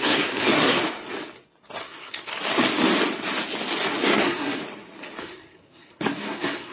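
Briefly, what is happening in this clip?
Crinkling and rustling of packaging as hands rummage inside a new handbag and pull items out, in four bursts with short pauses between.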